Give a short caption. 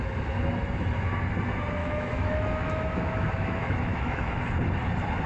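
Tokyo Metro Hibiya Line subway train running through a tunnel: a steady rumble of wheels on rail.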